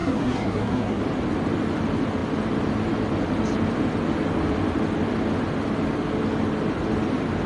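Steady hum of a large prayer hall's ceiling fans and air conditioning, with no voice, during the silent bowing of congregational prayer.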